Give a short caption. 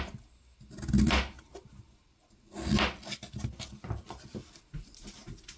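Farberware paring knife cutting through peeled potatoes and knocking on a plastic cutting board.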